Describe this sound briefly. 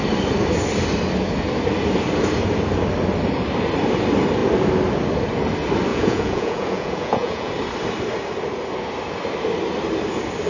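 TGV high-speed train running on the rails.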